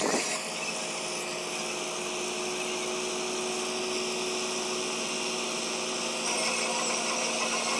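Combine harvester running while its unloading auger pours threshed wheat onto a grain heap: a steady mechanical whine with several held tones. It grows a little louder about two-thirds of the way through.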